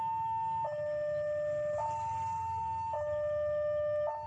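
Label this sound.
alarm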